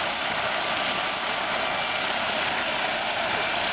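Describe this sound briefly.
MD Explorer police helicopter's turbine engines and rotor running on the ground: a steady whine over a constant rush of noise.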